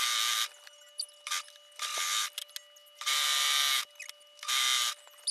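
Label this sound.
serger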